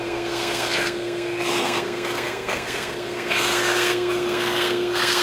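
Shop vac running with a steady motor whine while its hose nozzle sucks little bits of metal from drilling out of bolt holes in a motorcycle's rear frame; the suction hiss swells several times as the nozzle is worked over the holes.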